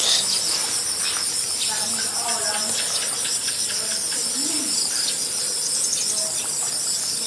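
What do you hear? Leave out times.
Steady high-pitched insect chorus of crickets or cicadas chirring.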